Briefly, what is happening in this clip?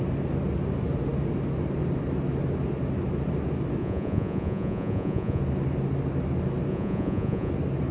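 Cabin noise of an Embraer ERJ145 in cruise: a steady rush of airflow and its rear-mounted Rolls-Royce turbofans, with a constant low drone underneath.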